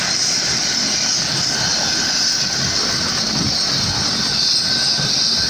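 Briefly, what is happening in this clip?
Turbine helicopters running close by: a steady, loud mix of rotor and turbine noise as one lifts off and departs while another's rotors turn on the pad.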